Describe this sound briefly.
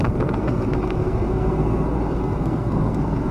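A car driving along a rough mountain road, heard from inside the cabin: steady engine and tyre noise.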